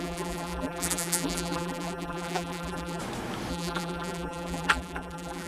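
Plastic pry tool working the case off a smashed iPhone 6: faint scraping and crackling about a second in, then a single sharp click near the end, over a steady low hum.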